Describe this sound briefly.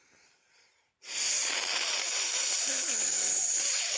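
A person forcing breath out hard.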